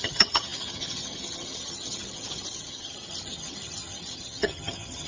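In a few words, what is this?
glass bowl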